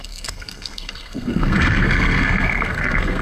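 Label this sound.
scuba bubbles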